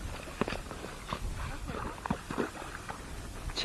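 A horse walking through shallow creek water: faint, irregular hoof splashes and clicks over a low rumble of wind.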